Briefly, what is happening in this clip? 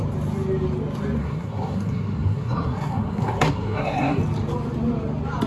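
Indistinct background voices over a steady low hum.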